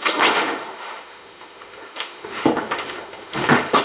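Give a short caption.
A wooden interior panel door being handled, opened and pushed.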